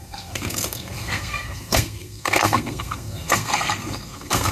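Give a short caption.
Repeated sharp strikes of a digging tool into the ground as bamboo shoots are dug up.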